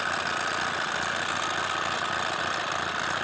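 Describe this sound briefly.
The 1939 IHC Deering F12 G tractor's four-cylinder engine is running steadily on a test run.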